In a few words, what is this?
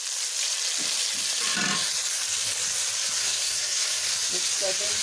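frying food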